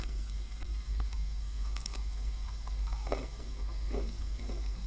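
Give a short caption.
Close-miked biting and crunching into dry pressed edible clay pieces, with chewing between bites. The sharp crunches are scattered through.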